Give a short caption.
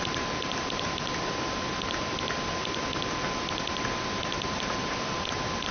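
Rapid, irregular clicking of a computer keyboard and mouse in use, over a steady hiss and a constant thin whine.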